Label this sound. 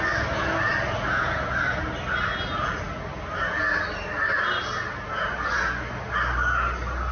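bird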